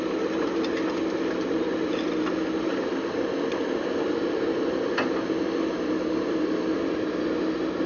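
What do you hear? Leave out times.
The four-cylinder diesel engine of a JCB 3DX backhoe loader running steadily under working load.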